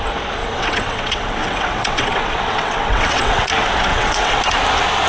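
Bajaj Discover 125 being kick-started by hand. The kick lever and its ratchet give scattered sharp clicks and knocks, with a low thump about two and a half seconds in, and the engine does not catch.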